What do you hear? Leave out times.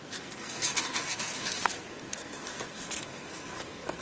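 Copper tissue foil being folded and creased by hand.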